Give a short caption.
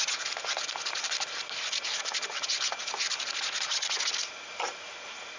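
A glue brush scrubbing wood glue across a plywood board: a scratchy rubbing in two long spells with a quieter pause between.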